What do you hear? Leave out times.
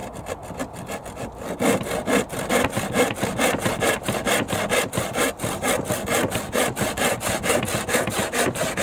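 Stanley handsaw cutting through a pallet-wood picket in quick, even back-and-forth strokes.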